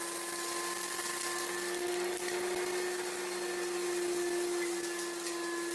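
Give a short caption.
Oreck XL Pro Plus upright vacuum cleaner running with a steady motor whine as it is pushed back and forth over carpet, sucking up scattered sand and debris, with occasional faint ticks.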